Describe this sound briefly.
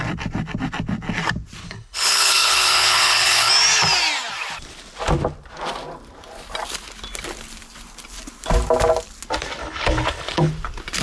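Electric hand planer shaving the edges of a wooden board.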